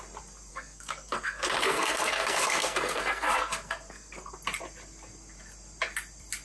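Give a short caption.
Plastic snack bag crinkling and rustling in long bursts as a young macaque paws at it and reaches inside.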